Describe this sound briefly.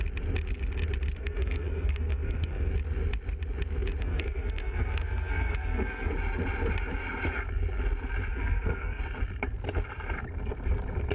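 Single-speed cyclocross bike ridden hard over rough ground: a steady low rumble with frequent rattling clicks.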